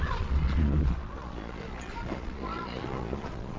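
Children's voices calling in the distance, with low thuds of footsteps in snow that are loudest about a second in.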